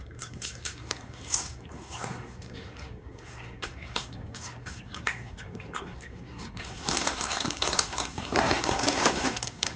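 Herr's ripple-cut potato chips crunched and chewed in short crackles. About six and a half seconds in, the foil chip bag is handled and crinkles.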